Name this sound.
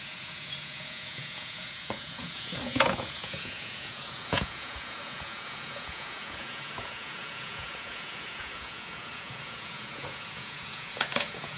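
water faucet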